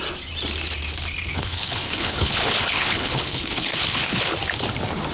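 Water splashing and trickling close by, starting quietly and growing after about a second, with a couple of short knocks.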